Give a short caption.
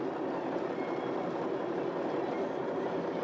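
Caterpillar D8N crawler dozer running steadily under way, its diesel engine and steel tracks making a continuous heavy clatter with a few faint squeals.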